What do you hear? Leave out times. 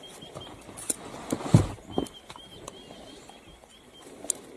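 A leopard feeding on a porcupine: scattered crunching, knocking and rustling as it bites and tears, with quills rattling.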